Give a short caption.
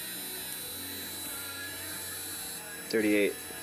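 Steady electrical hum with several constant tones from the running coil-and-amplifier circuit.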